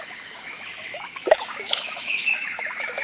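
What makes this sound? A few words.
animal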